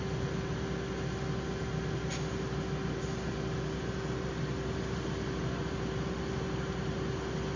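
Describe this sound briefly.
A vehicle engine idling steadily: a low rumble under a constant hum.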